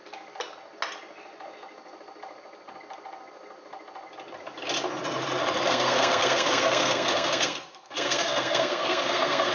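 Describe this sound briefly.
Inverter-driven column drill press running at about 380 rpm with a steady high whine.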